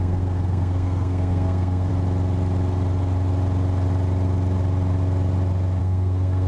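Cessna Cardinal's four-cylinder piston engine and propeller running steadily, a loud, even drone with a deep hum, heard from inside the cockpit.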